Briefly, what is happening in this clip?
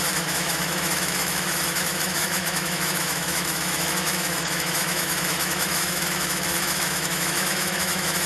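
Blade 350 QX quadcopter's electric motors and propellers buzzing steadily, heard up close from the camera mounted on the airframe.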